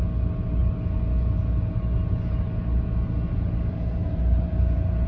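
Steady low background rumble with a constant mid-pitched hum running through it.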